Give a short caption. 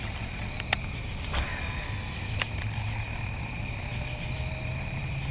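Steady chorus of night insects such as crickets, several high, even trilling tones held throughout, over a low steady hum.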